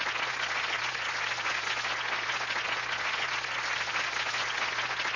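Audience applauding: a steady, dense spell of clapping that cuts off suddenly just before the end.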